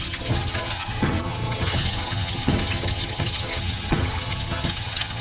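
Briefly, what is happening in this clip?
Ginger, garlic, sliced onions and carrot sticks sizzling in hot oil in a stainless steel kadai, with a spatula stirring and scraping the pan.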